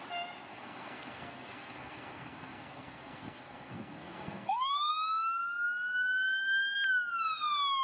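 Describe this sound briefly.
Sutphen SP95 tower ladder fire truck responding: its engine rumbles.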